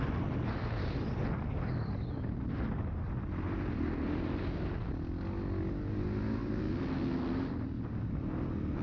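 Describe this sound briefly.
Dirt bike engine racing round a motocross track, its pitch rising and falling continually with the throttle and gear changes.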